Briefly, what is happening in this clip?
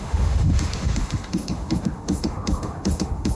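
Flat-head screwdriver turning the worm screw of a jubilee clip (worm-drive hose clip) to tighten it onto a rubber hose.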